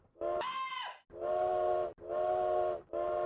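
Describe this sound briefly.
Train horn sounding five short blasts, each a chord of several steady tones.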